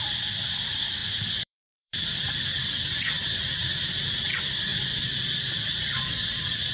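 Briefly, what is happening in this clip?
Steady high-pitched insect chorus of a tropical forest.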